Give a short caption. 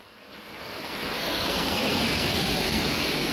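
Steady rushing of the River Ribble running fast through rapids.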